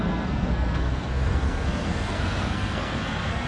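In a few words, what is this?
traffic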